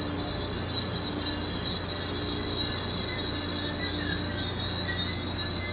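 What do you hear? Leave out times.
Amtrak Acela Express trainset rolling slowly, its wheels giving a steady, slightly wavering high-pitched squeal over a low steady hum.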